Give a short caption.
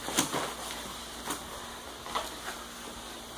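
Jiu-jitsu grappling on foam mats: gi cloth rustling, with irregular thumps and scuffs of bodies and limbs shifting on the mats throughout.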